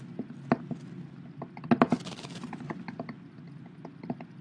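Scattered light clicks and taps over a low steady room hum, with a small cluster of clicks and a brief rustle about one and a half seconds in.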